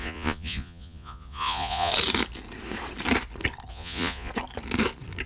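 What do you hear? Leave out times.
Close-miked chewing and crunching of food, dense with quick wet mouth clicks, as pan-fried dumplings and Spam are eaten.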